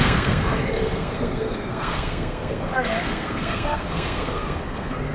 Sun Yat-Sen Memorial Hall, Xinyi District - Guards ritual performances